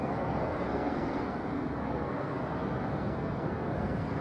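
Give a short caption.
Steady low rumble of a passing 144 m container ship, mixed with wind buffeting the microphone.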